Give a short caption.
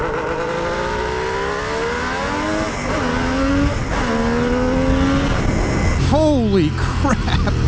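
Kawasaki H2 three-cylinder two-stroke engine of a custom chopper accelerating hard through the gears. Its pitch climbs and drops back at each upshift, over and over.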